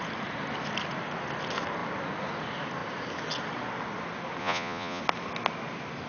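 Sulcata tortoise chewing corn on the cob, with small crunches and a cluster of about four sharp cracks late on as the cob and kernels break in its jaws, over a steady hiss.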